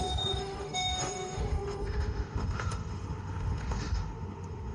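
Power liftgate of a 2007 Lincoln Navigator L closing under its electric motor, a steady two-tone hum, with scattered footsteps.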